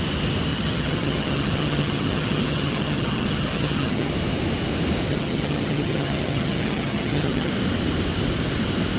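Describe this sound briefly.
Mountain stream water rushing steadily, an even noisy wash.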